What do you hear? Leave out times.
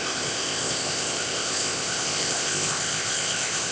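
Blade mCPX micro collective-pitch RC helicopter in flight: a steady high electric-motor whine over a low rotor hum.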